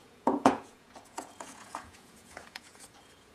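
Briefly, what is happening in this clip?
Handling noise of iPhone 4S packaging: cardboard box parts, a paper insert and the accessories being moved and set down, with short rubs and clatters.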